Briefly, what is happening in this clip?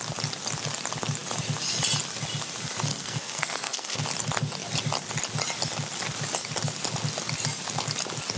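Rain and water pouring and splashing, a dense crackle of drops over a steady wash.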